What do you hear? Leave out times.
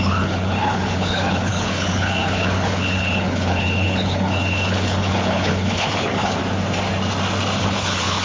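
Diesel engine of a Caterpillar 330B demolition excavator running steadily under load as its grapple tears at the building.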